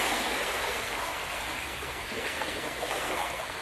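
Rushing water with a steady hiss that sets in suddenly and grows gradually quieter.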